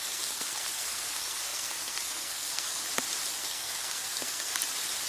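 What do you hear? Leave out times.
Steady rain falling, an even hiss, with a few louder single drop hits in the later part.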